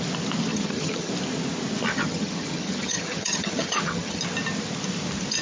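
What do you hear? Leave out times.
A duck's bill clicking and tapping against a plate as it feeds.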